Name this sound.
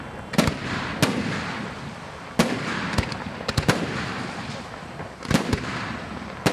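fireworks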